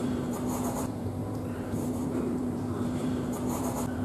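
Pen scratching on paper in short bursts of strokes, about half a second to a second in and again near the end, faint over a steady low room hum.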